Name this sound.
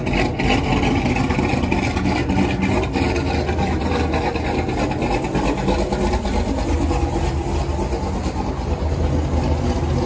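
car exhaust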